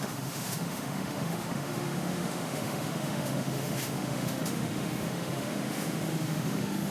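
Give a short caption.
Steady road traffic: motorbikes and motorbike-drawn tuk-tuks running past with a constant low engine hum.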